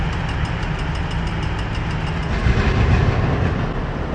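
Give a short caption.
A Melbourne tram running along street tracks: a steady rumble with the clatter of wheels on rail.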